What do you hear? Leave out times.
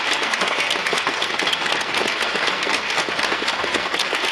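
Audience applauding, a dense steady clatter of many hands clapping.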